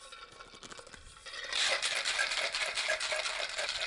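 Ice and liquid rattling hard inside an Elevated Craft copper cocktail shaker being shaken, a fast steady rattle that starts a little under two seconds in after quieter handling of the closed shaker.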